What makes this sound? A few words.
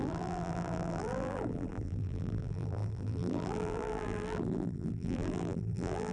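quadcopter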